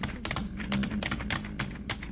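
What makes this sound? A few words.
computer keyboard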